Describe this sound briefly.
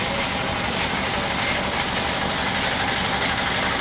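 Small engine-driven concrete mixer running steadily while mixing concrete, a constant engine hum with no breaks.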